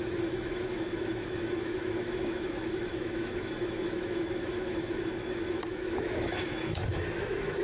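Steady indoor hum with even background noise, and two sharp clicks about a second apart near the end as the handheld camera is moved.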